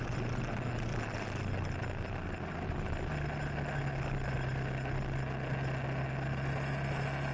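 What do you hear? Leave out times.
Motor scooter's small engine running while riding in traffic, under a steady rush of wind and rain noise on the microphone. The engine's low hum shifts in pitch.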